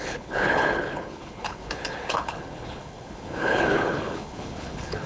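Two slow, soft breaths about three seconds apart, with a few light clicks in between from handling the broken-open break-barrel air rifle while it is loaded.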